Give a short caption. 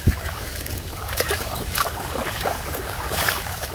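Irregular footsteps splashing and squelching through shallow water and soft mangrove mud as people wade along a channel.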